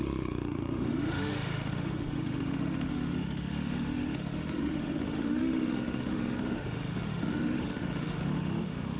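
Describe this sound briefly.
Dirt bike engine running as it rides over rough trail, the revs rising and falling with the throttle.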